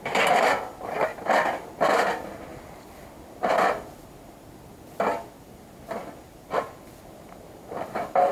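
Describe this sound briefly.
Panels of a Tentipi Hekla 7 folding steel firebox clanking and scraping against each other as they are folded flat and set back up by hand, with irregular sharp metal knocks and stretches of sliding and rubbing between them.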